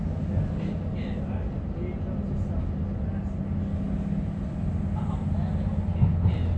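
Tyne and Wear Metrocar heard from inside the passenger saloon while running along the line: a steady low rumble of the wheels on the rails with a constant low hum under it. Faint voices of other passengers show through now and then.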